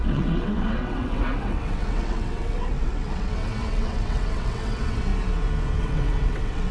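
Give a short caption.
Street traffic.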